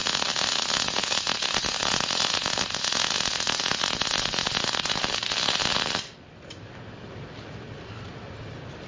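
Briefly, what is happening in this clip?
MIG welder's arc crackling steadily as a bead is laid along a steel spring perch on an axle housing.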